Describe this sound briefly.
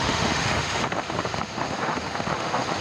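Pair of English Electric Class 20 diesel-electric locomotives hauling a train away from a station, heard from a coach window behind them.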